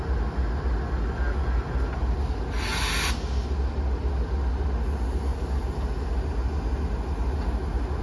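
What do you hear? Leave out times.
Intermodal freight train rolling by with a steady low rumble throughout.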